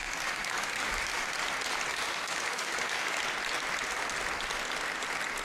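Audience applause: many hands clapping at a steady level.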